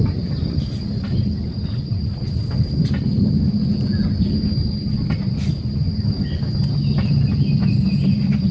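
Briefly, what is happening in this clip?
Insects in mangrove greenery droning with one steady, high-pitched buzz, over a low background rumble. A few faint clicks and short high chirps come in the latter half.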